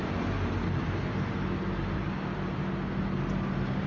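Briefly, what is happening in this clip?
Diesel passenger train pulling out and moving away, with a steady low rumble.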